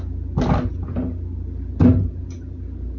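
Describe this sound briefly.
A metal spoon scrapes and clinks against a bowl as potato chunks are dropped through a canning funnel into glass mason jars: irregular knocks, clinks and scrapes.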